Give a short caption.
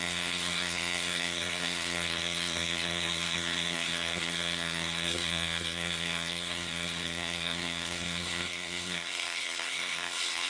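Small model airplane engine running at high speed with a steady pitched drone.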